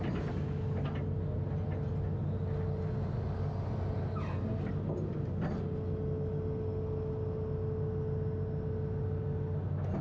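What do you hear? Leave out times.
Amphibious excavator's diesel engine running steadily under load, with a steady whine above the low drone and occasional sharp knocks from the working machine.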